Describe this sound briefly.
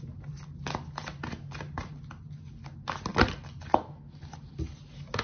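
Tarot cards being shuffled by hand: a run of quick, irregular card snaps and clicks.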